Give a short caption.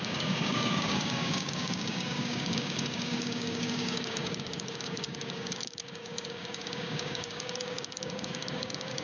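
Wind rushing over the microphone and tyre noise on a fast downhill run, with a faint steady whine.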